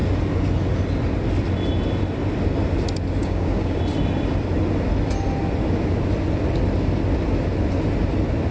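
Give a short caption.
Loud, steady low mechanical rumble, such as street traffic or a nearby machine, with a few faint ticks on top.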